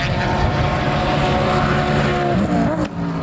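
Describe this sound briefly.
GT race cars passing one after another at speed, several engine notes overlapping, each falling in pitch as the car goes by.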